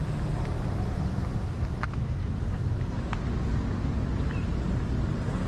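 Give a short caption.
Outdoor city street ambience: a steady low rumble of traffic, with a few faint ticks now and then.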